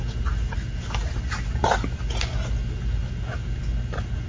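Hand-sewing leather with artificial sinew: faint scratching and rustling as the sinew is drawn through the stitch holes and the leather is handled, with a few small clicks scattered through.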